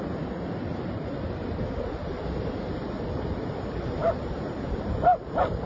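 Steady rush of ocean surf, with a dog giving short, high barks: once at the start and four times in quick succession near the end.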